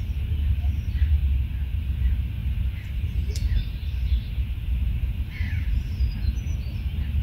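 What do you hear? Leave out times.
Small birds chirping and calling here and there over a steady low rumble.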